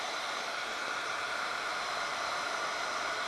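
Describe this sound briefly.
Handheld heat gun blowing hot air steadily: an even rush of air with a faint steady motor whine, as it shrinks plastic shrink wrap tight around a sublimation mug.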